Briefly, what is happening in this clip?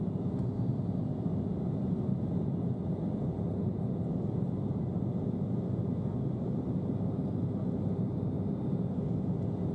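Steady cabin noise inside an Embraer E170 climbing out: a low, even rushing hum from its GE CF34-8E turbofan engines, with a few faint steady whining tones above it.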